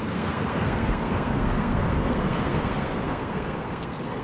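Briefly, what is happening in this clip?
Wind buffeting the microphone: a steady, rumbling rush of noise.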